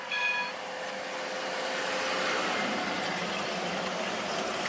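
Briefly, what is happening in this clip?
A Translohr rubber-tyred tram approaching and passing.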